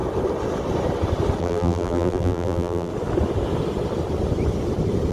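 Ocean surf breaking on a sandy beach: a steady rush of waves, with a rough low rumble from wind on the microphone.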